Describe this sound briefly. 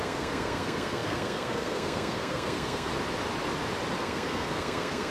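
Steady rush of flowing river water, an even noise that holds at one level throughout.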